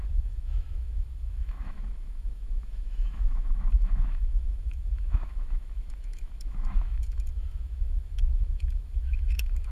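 Low, steady wind rumble on a helmet-mounted camera's microphone, with a climber's heavy breaths every second or two while he rests on the route pumped. A few light clicks sound near the end.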